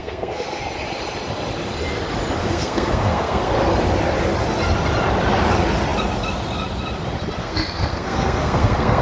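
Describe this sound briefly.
A diesel railcar passes, its engine and wheels on the rails growing louder in two swells, with faint high wheel squeal.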